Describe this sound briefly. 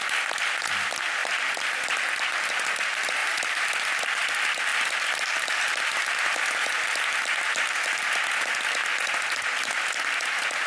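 A large audience applauding in a hall.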